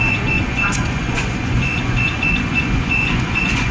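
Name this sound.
keypad beep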